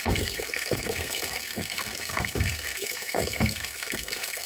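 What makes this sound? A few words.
water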